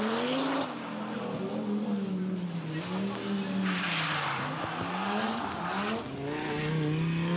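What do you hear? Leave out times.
Turbocharged inline-five engines of Audi Quattro rally cars at full throttle, the engine note climbing through the revs and dropping back at each gear change or lift, over and over.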